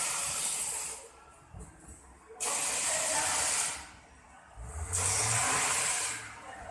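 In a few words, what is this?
hiss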